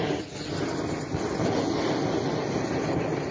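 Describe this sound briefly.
A motor running steadily under a broad, even hiss, with no breaks, while a hose-fed wand tool is worked at the skid-steer's lift-arm pivots.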